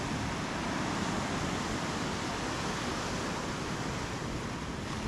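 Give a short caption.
Small ocean waves breaking and washing up a sandy beach.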